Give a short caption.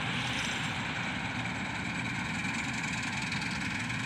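Combine harvester running steadily as it cuts and threshes standing wheat, a continuous engine and machinery drone.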